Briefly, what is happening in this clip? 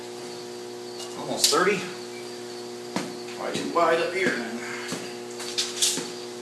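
Steady electrical hum from shop equipment.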